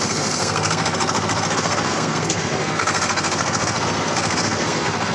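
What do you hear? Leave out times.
T-25 tractor's two-cylinder air-cooled diesel engine running steadily while the tractor drives along, heard close from the driver's seat.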